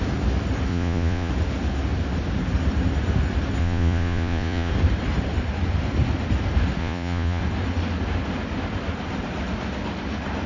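Freight wagons loaded with steel coils rolling past on the rails, a steady low rumble of wheels and wagons that slowly fades as the end of the train moves away.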